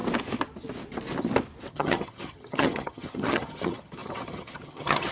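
Stiff reinforced polyethylene pond liner crinkling and crackling at irregular intervals as it is pressed by hand and stepped down into the pond's corners, with a few louder crackles around the middle and near the end.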